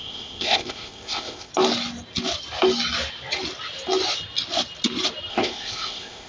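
Wooden spatula stirring raw gobindobhog rice, coated in ghee, around a metal kadai: faint, irregular scrapes and taps, the loudest about one and a half seconds in.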